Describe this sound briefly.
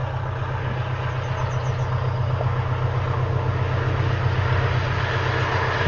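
SM42 diesel-electric locomotive running as it hauls passenger coaches past.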